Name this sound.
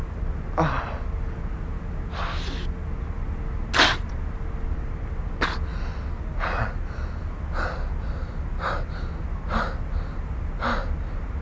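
breathing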